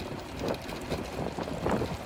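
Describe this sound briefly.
Golf cart driving on a dirt road: its running gear and tyres rumbling over the rough surface with frequent small knocks and rattles, and wind on the microphone.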